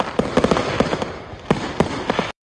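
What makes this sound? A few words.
fireworks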